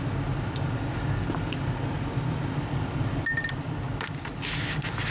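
Small clicks and taps of a plastic action figure and painting tools being handled on a desk, clustered in the second half, over a steady low hum.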